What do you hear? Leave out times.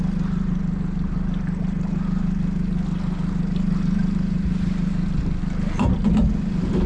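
A 60-horsepower outboard motor idling steadily in neutral, a low even hum.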